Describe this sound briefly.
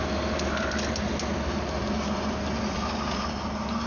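A steady low mechanical hum.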